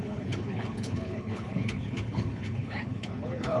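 A passenger train running, heard from inside a coach: a steady rumble with scattered sharp clicks and knocks, under people's voices talking.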